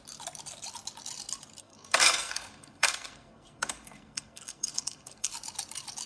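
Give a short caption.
Small cooked sea snail shells on bamboo skewers clicking and clinking against one another and the plate as they are bitten and pulled off by hand, with a few louder sharp clicks along the way.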